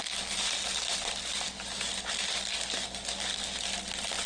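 Bubble wrap crinkling and crackling in a steady run of irregular small crackles as hands squeeze and work at it.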